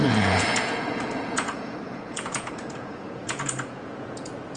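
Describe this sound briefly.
Typing on a computer keyboard in short bursts of key clicks, entering drawing commands.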